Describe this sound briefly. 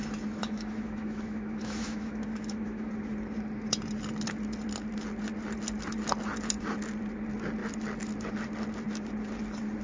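Slices of bread being torn and broken apart by hand, giving scattered light crackles in a few clusters, over a steady low hum.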